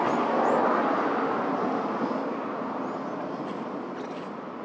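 A steady rushing noise, loudest about a second in and slowly fading, with a few faint high chirps over it.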